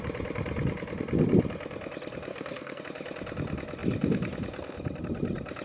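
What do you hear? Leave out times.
Two-wheel walking tractor's single-cylinder diesel engine running steadily as it pulls a plow through wet mud, with irregular low thuds and splashes from the cage wheels churning the field.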